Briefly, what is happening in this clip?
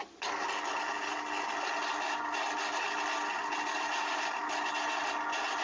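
Japanese-domestic electric winch motor running with a steady whine, switched on and off from its pendant controller.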